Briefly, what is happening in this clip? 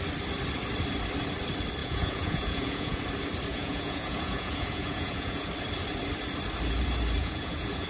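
Stationary Bulleid West Country class steam locomotive 34092 simmering at the platform: a steady hiss and hum of steam with a few constant tones.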